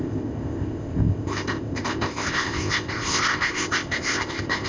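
Dry breading mix of self-rising flour and panko crumbs being stirred in an aluminum baking pan, a gritty scraping and rubbing that starts about one and a half seconds in and goes on in quick, uneven strokes.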